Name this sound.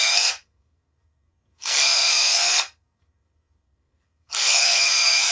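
cordless drill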